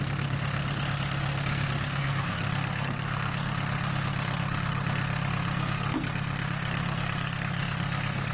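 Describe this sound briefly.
Narrowboat's inboard marine engine idling steadily.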